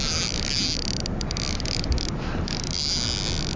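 Insects chirring in a steady, high-pitched chorus that drops out briefly twice.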